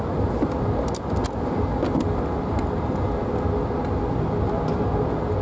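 Steady low mechanical rumble with a faint hum, and a few sharp clicks or knocks between about a half and two seconds in.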